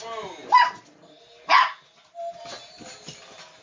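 Puppies yapping with short, sharp barks as they tug at a plush toy. The loudest bark comes a little under halfway through.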